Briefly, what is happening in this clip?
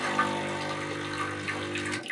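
Lelit Mara X espresso machine's vibration pump running with water rushing out of the group head, a group-head flush.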